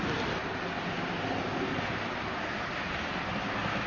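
Model train running on a layout's track: a steady rumble of wheels on rail and electric motor hum.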